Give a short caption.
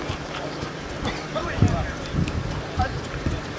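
Footballs being kicked and passed: a string of dull thuds at an uneven pace, with players' voices calling across the pitch.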